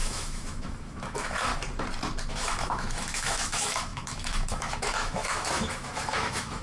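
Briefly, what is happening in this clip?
Plastic wrapping being torn and crinkled off a sealed box of 2023-24 Upper Deck SPx hockey cards as it is opened: a run of irregular crackles and rustles.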